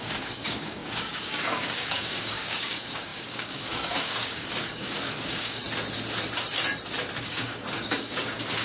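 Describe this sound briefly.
Loud, steady factory machinery noise: a continuous hiss over a low hum, with occasional light clinks of metal.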